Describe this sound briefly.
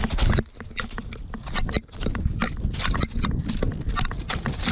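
A Border Collie running through forest, heard from a camera on its chest: quick, uneven paw footfalls on the forest floor, with the camera knocking and rubbing against the dog.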